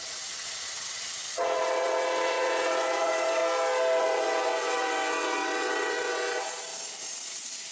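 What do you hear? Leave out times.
Locomotive air horn on an EMD GP40WH-2 sounding the grade-crossing signal.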